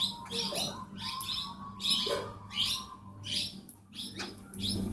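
Plum-headed parakeets calling: a run of short, high, sharp calls, several a second, with brief pauses between clusters.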